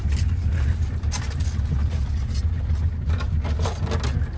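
Boat motor running steadily with a deep low rumble, with a few short knocks and clatter of gear on deck.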